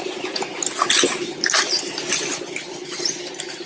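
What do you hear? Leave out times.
Dry fallen leaves crunching in two short crackling bursts.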